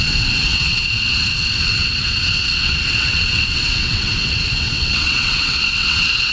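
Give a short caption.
F-22A Raptor jet engines idling: a steady high-pitched whine with two strong tones over a low rumble.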